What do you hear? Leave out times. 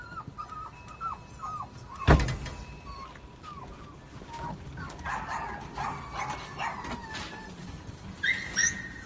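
Puppies whimpering and yipping in many short, high-pitched cries.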